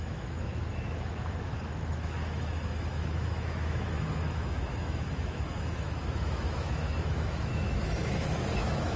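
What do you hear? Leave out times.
City street traffic: a steady low rumble of vehicles.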